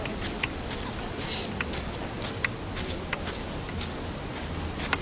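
Steady outdoor background noise with scattered light clicks and a brief hiss about one and a half seconds in.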